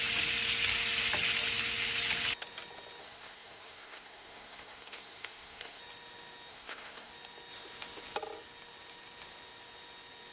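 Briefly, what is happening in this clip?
Veal sweetbreads sizzling steadily as they pan-fry in oil in a nonstick frying pan, with occasional clicks of a fork and spoon against the pan as they are turned and basted.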